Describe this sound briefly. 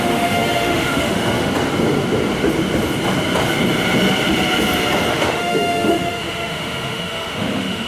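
NS Sprinter New Generation electric multiple unit running past close by as it pulls into the platform, wheels rumbling on the rails.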